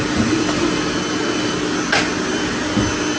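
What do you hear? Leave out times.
Several robot vacuums, iRobot Roombas and a eufy among them, running together.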